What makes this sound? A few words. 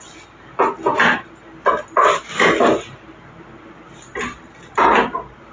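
tool clatter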